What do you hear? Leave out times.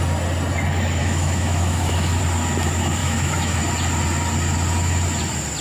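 Motor grader's diesel engine running steadily at a distance as it works the dirt road, a low drone.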